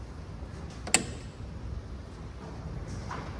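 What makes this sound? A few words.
pliers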